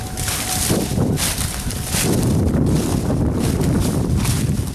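Wind buffeting the handheld camera's microphone, a loud low rumble that grows stronger from about halfway in, with the footsteps of the person filming on leaf-strewn ground.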